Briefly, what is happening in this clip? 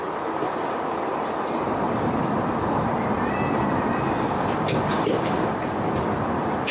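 A few short, sharp knocks and clinks of metal engine parts being handled on a V8 block during assembly.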